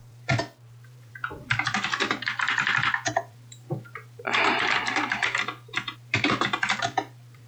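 Typing on a computer keyboard, faint: a couple of single key presses, then three quick runs of keystrokes as terminal commands are entered, over a low steady hum.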